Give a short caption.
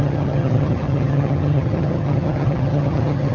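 Multraship tugboat's engines running with a steady low drone at speed, over the rushing wash of the wake churning behind the stern.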